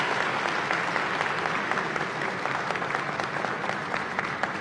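Arena crowd clapping steadily, the applause slowly fading.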